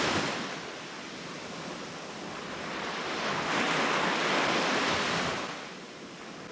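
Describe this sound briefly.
Small waves breaking on a sandy beach.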